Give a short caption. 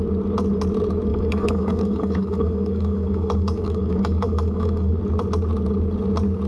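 Bicycle riding along a road: steady rolling rumble with irregular rattling clicks.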